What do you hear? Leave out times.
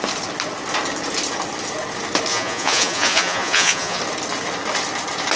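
A cleaver ground from a steel saw blade chopping through banana leaves and stalks.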